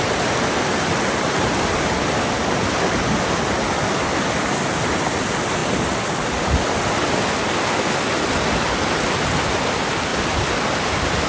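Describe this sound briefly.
Flood-swollen stream, normally ankle-deep, now running several feet deep after heavy rain: steady, loud rushing of fast turbulent water.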